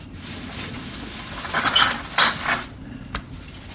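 Plastic cups and a plastic bowl handled on a table: a rustling scrape builds for about two seconds, then comes a sharp clack and a couple of lighter knocks.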